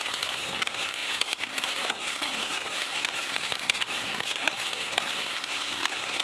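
Heavy rain pelting a car's roof and windshield from inside the moving car: a dense, steady patter broken by many sharp individual hits.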